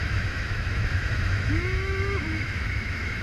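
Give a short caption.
Airflow buffeting the microphone of a camera carried by a paraglider pilot in soaring flight: a steady rumbling wind noise that swells and eases with the gusts.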